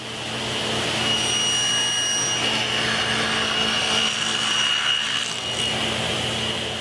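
Table saw running steadily with a high whine as its blade cuts a groove along a Baltic birch plywood drawer part. The sound swells up at the start and fades out near the end.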